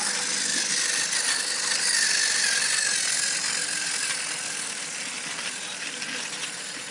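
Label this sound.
toy train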